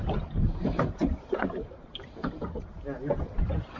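Wind and choppy sea water around a small boat at sea: an uneven rush with irregular gusts and slaps.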